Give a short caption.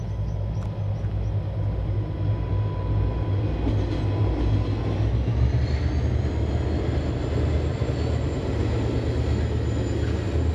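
Two diesel locomotives hauling a passenger train past, their engines running with a low rumble that grows louder as they approach. Wheels clatter on the rails.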